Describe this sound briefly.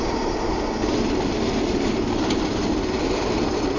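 126cc go-kart's 5 hp single-cylinder engine running steadily under load while the kart is driven over a bumpy, broken path, with chassis rattle and jolting mixed into the engine noise.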